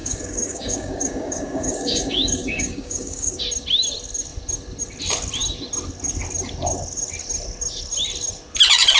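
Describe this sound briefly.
Wild birds calling: scattered short chirps and whistles over a steady high-pitched insect trill.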